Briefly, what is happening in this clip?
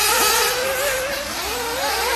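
Mugen Seiki MBX8 1/8-scale nitro buggy with a Bullitt B221 engine lapping a dirt track: the small two-stroke glow engine revs up and down through the straights and corners.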